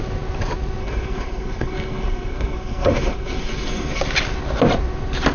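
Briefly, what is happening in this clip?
Hands unpacking a boxed gift set: scattered knocks, taps and rustles of plastic and cardboard packaging.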